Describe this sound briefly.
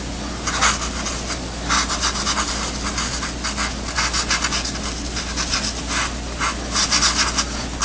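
Promarker alcohol marker's wedge tip scratching over paper in quick back-and-forth strokes, faint, in runs with short pauses between them.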